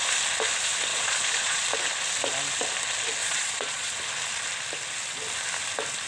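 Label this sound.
frying food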